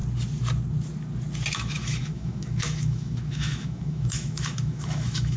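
Scattered plastic clicks and taps as the folding arms of a Deerc D10 drone are swung out and handled, over a steady low hum.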